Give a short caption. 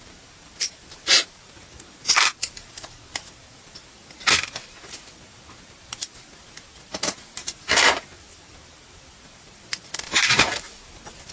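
Plastic model kit parts being snipped from the runner with hobby side cutters.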